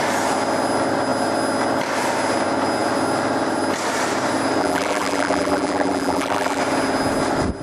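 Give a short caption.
CO2 laser marking machine running as it engraves a wood sheet: a loud, steady machine hum with a whine.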